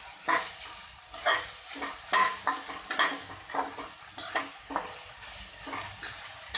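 Spatula scraping and stirring chopped onions and garlic frying in oil in a metal kadhai, in irregular strokes about once or twice a second over a faint sizzle.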